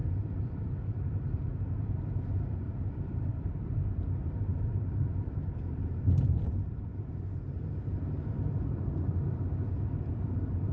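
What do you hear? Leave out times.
A car driving on city streets: steady low engine and road noise.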